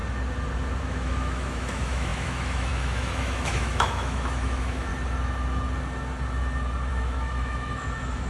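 Steady city street traffic rumble, with one sharp knock and a short ring about three and a half seconds in.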